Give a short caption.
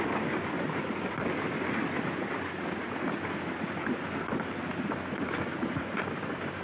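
A gunfight on an old film soundtrack: a dozen or so single gunshots cracking at irregular intervals over a steady rushing noise.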